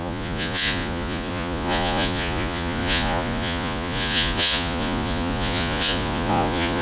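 A small black wire birdcage and the plastic bird skeleton inside it being handled: several separate sharp clicks and clinks of the wire bars and the skeleton knocking together, about a second apart.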